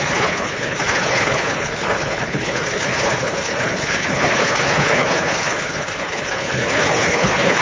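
Torrential rain falling on the car's roof and windshield, heard from inside the car as a dense, steady hiss.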